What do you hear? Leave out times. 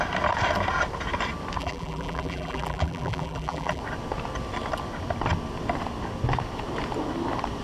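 Footsteps on pavement with scattered light clicks.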